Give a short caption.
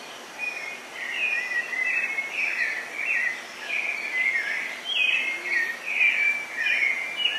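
Dense, unbroken chorus of many birds chirping and whistling, with a faint steady high-pitched buzz behind it.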